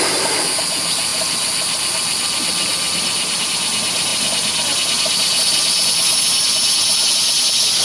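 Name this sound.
insects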